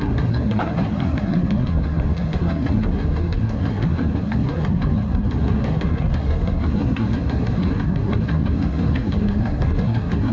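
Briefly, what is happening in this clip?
ET22 electric locomotive heard from inside its cab while under way: a steady rumble of the running gear and traction motors.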